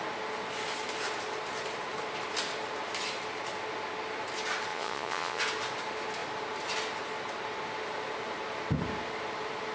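Plastic cling film rustling and crackling in short spells as it is unrolled and stretched around a person's torso, over a steady electrical hum. A single dull thump near the end.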